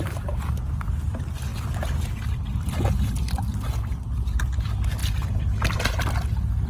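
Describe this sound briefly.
Shallow muddy water sloshing, splashing and trickling as a woven bamboo scoop basket is swept through a flooded rice field and lifted, the water draining out through the weave. A steady low rumble runs underneath.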